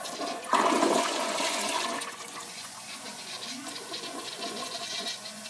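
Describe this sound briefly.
1996 Crane Plumbing Hymont tank toilet flushing.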